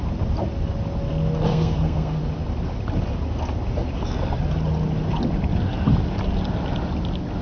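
Steady low rumble of wind and water around a small boat, with a faint low hum that comes in twice and a few light clicks.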